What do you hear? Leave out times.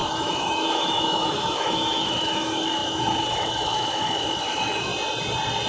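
1000 mm LLDPE stretch film cast line running.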